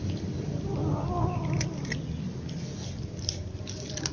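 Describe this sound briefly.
Cats crunching dry kibble: a steady run of small, sharp crunches as they chew.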